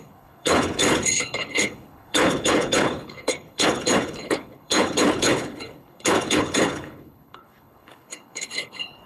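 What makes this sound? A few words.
hammer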